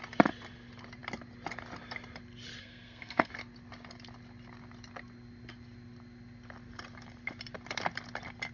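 Disposable lighters clicking and clinking against each other as a hand shuffles through a tub packed full of them: scattered sharp knocks, louder near the start and again near the end, with a quieter stretch in the middle.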